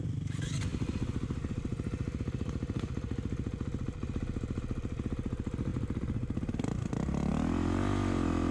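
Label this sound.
dirt bike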